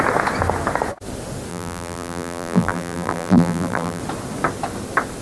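Table tennis rally: the ball clicking sharply on paddles and table in an uneven run of ticks, about two a second, the loudest a little past the middle. The sound cuts out for a moment about a second in.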